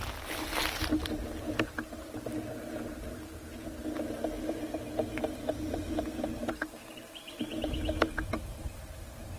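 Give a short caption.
A low rumble with faint ticks.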